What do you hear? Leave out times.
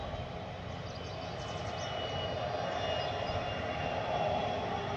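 Twin Pratt & Whitney PW306 turbofans of a Gulfstream 200 business jet running on the runway: a steady rumble with a thin high-pitched whine.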